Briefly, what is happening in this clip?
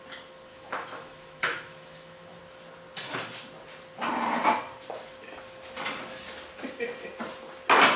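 A kitchen knife slicing carrots into rounds on a cutting board: scattered knocks.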